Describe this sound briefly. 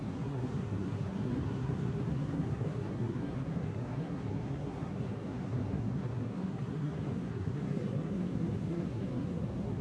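Huge ocean waves breaking: a steady, low rushing noise of heavy surf mixed with wind.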